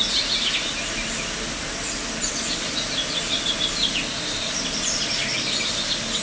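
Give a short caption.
Birds calling outdoors.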